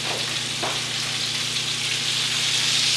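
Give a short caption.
Strip steaks sizzling hard in a very hot cast-iron skillet, searing, over a steady low hum.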